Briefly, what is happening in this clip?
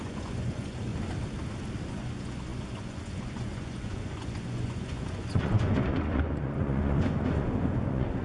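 Steady rain falling during a thunderstorm, with thunder rumbling low underneath.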